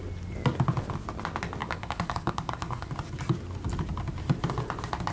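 Fingernails tapping quickly and irregularly on a Vita Coco paperboard coconut water carton, the clicks starting about half a second in.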